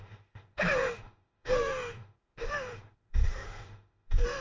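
A man laughing hard in loud, high-pitched, gasping bursts, about one a second.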